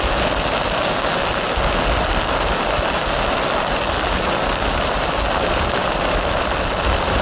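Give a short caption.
Chicken tocino pieces frying in a nonstick pan: a steady sizzle as the sugary marinade cooks down and chars, with a low hum underneath.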